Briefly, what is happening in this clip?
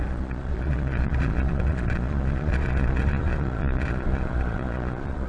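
Car interior engine and road noise picked up by a dash cam's microphone.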